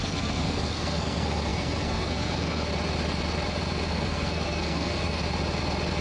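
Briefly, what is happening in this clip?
Band sawmill running steadily while ripping a teak beam, with a constant low hum and a high, even whine from the blade.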